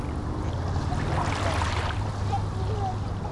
playa de ceuta, cerca de calle del veintiocho
playa beach vceuta africa spain espana waves wellen olas gente people menschen atmo
Ceuta, Spain, 16 July 2010, ~14:00